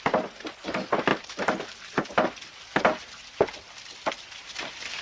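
Irregular wooden knocks and thuds, a few a second, from a pair of draft horses hauling timber over wooden planks laid on mud: hooves and logs striking the boards.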